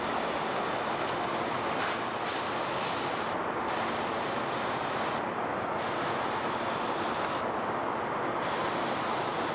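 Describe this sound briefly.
Semi-trucks driving through deep floodwater: a steady, loud rushing wash of water with the trucks running under it.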